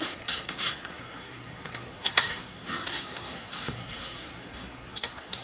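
Short, sharp sucking and slurping noises, a dozen or so brief ones spread through the few seconds, as a person sucks the meat out of cooked ốc len (mud creeper snail) shells coated in coconut-milk sauce.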